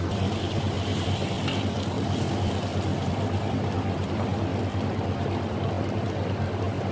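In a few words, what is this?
kitchen noise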